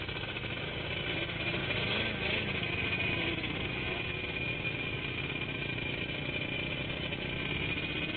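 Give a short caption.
Quad ATV engines running, their pitch wavering up and down.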